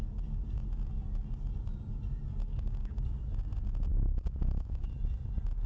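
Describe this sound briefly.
Car driving, heard through a dashcam.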